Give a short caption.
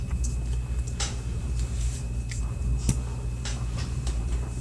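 Room tone.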